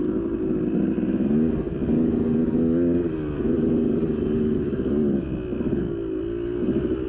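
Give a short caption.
KTM two-stroke dirt bike engine running under way on a trail, its pitch rising and falling as the throttle is rolled on and off.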